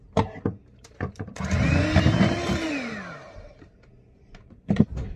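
Electric hand mixer beating batter for about two seconds, its whine rising as it spins up, holding steady, then falling away as it winds down. A few sharp knocks come before and after it.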